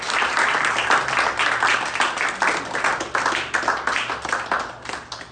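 A small group of people applauding, many hands clapping at once, dying down near the end.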